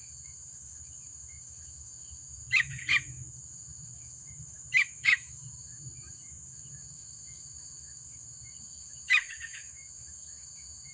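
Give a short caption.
Juvenile yellow-vented bulbul (trucukan) calling with short, sharp chirps.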